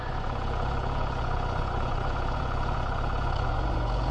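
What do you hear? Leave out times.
MV Agusta F4 RR superbike's inline-four engine pulling hard under full throttle.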